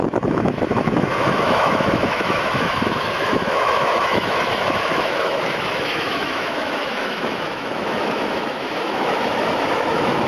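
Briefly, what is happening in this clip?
Twin-engine jet airliner passing low overhead on its landing approach: a steady engine roar that falls in pitch as it goes by and fades, with gusty wind buffeting the microphone before and after.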